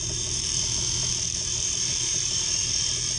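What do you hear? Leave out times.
Rikon mini wood lathe running with a steady motor hum while a turning tool cuts the spinning pine blank, the cuts heard as hissing.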